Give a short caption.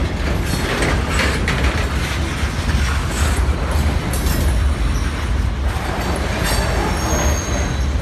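Loaded freight train of covered hopper cars rolling through a grade crossing: a steady low rumble and clatter of steel wheels on the rails.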